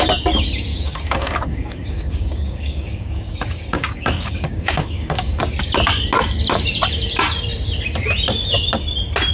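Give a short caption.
Wood being knocked and scraped in irregular knocks.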